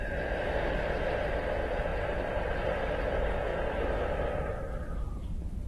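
A woman's long, slow exhale, soft and breathy, lasting about five seconds and fading out near the end: the out-breath of a guided deep breath.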